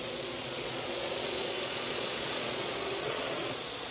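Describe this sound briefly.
Parrot AR Drone 2.0 quadcopter's four electric rotors buzzing steadily in flight while lifting a 100-gram weight.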